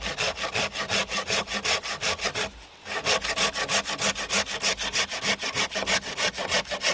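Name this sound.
hand saw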